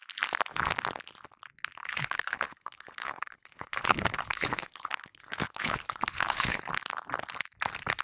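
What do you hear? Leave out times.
Hands rubbing and scrunching foam over bubble wrap.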